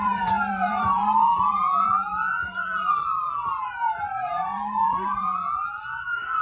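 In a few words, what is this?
police siren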